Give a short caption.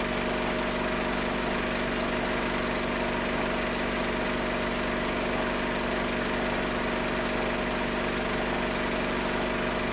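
A small motor's steady, even drone over hiss, with no change in pitch or level.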